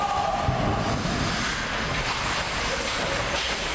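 Steady echoing noise of an ice hockey game in an indoor rink, with skates scraping the ice and a few faint stick or puck clicks.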